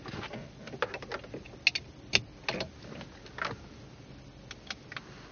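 An iPhone and its USB cable being handled and plugged in: light scattered clicks and rustles, with two sharper clicks about two seconds in.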